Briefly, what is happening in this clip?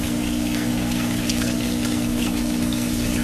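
Water trickling and pouring steadily down the glass panel of a wall fountain, over a steady low hum.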